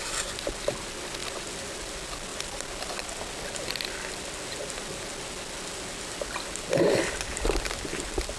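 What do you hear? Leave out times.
Underwater sound through a camera housing on a speargun: a steady hiss with scattered sharp clicks and knocks from the gear.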